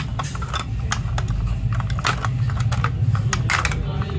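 Irregular small clicks and taps from a die-cast Mazda RX-7 model car being handled as its rear hatch and door are opened, the loudest click about three and a half seconds in, over a steady low hum.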